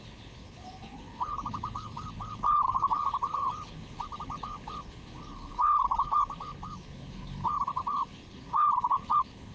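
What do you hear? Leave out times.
Zebra dove (perkutut, local strain) cooing in a big voice.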